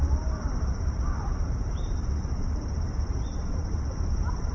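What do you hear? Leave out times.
Outdoor pond-side ambience: a steady high insect drone with a few faint, short bird chirps scattered through it, over a constant low rumble.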